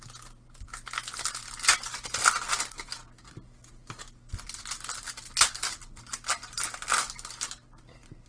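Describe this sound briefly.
Trading-card foil pack wrappers being torn open and crinkled, with stacks of cards shuffled and slid against each other in the hands: irregular runs of rustling and tearing with brief pauses between them.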